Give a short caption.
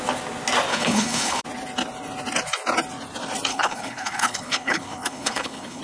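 Scattered light metallic clicks and ticks of a 3 mm Allen key being fitted into and turning the small screws on a stainless steel espresso machine's top panel.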